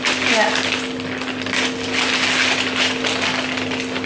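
A steady hum runs throughout, with scattered light clicks and crinkles from snack items and packaging being handled. A short spoken "yeah" comes near the start.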